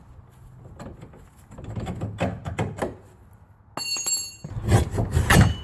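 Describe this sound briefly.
Steel pins and a square steel tube being pulled off a hitch drop mount: metal scraping and clanking.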